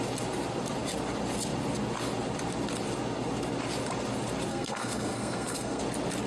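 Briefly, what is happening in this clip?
Scattered light clicks of a puppy's paws pressing the keys of a laptop keyboard as it walks across it.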